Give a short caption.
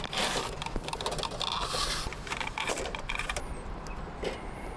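Steel fish tape rattling and scraping as it is fed and pulled through PVC conduit, with clicks from handling the reel and the taped wire ends.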